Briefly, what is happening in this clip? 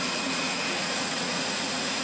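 1994 Mori-Seiki SL-25Y/500 CNC lathe with live tooling running a cut: a steady motor whine with several pitches over cutting noise.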